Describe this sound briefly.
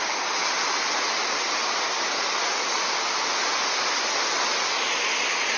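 Small waterfall on a woodland stream running high with spring snowmelt: a steady, loud rush of white water cascading over rock ledges.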